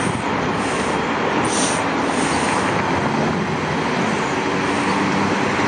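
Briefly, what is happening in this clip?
Road traffic at a busy intersection.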